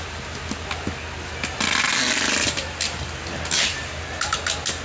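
Cardboard on a wooden tomato crate being pulled open and handled: a long scraping rustle about two seconds in, a shorter one just before four seconds, then a few quick knocks.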